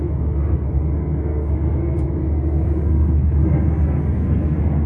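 Steady low rumble inside the saloon of a Class 172/0 diesel multiple unit on the move, a little louder about halfway through, while a freight train passes close alongside.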